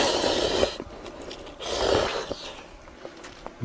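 Instant ramen noodles slurped loudly from chopsticks, twice: a long slurp, then a shorter one a second later. Near the end comes a brief low hummed 'mm' through a closed mouth while chewing.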